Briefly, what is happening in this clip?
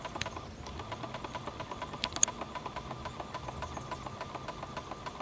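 Photo printer printing a page: its mechanism runs with a fast, rhythmic whirring.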